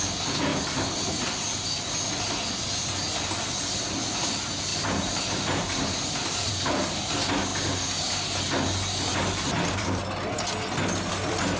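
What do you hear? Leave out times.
Belt-driven roller machine for lamp-holder shells running steadily with a low hum and a hiss, while small metal shells clink in its feed hopper.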